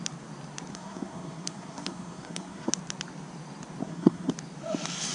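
Birch and cedar wood fire crackling under a grill, with scattered sharp pops and clicks. A steady hiss rises about five seconds in.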